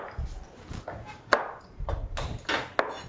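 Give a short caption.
Kitchen knife chopping vegetables on a chopping board.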